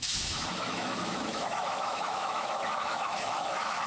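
CNC plasma table torch piercing half-inch steel plate to make a hole, used as a drill press: the arc strikes with a sudden burst, then runs as a loud, steady hiss.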